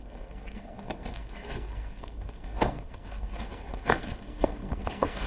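Cardboard box being handled and opened, with the plastic wrap crinkling and crackling and two sharper knocks against the box about three and four seconds in.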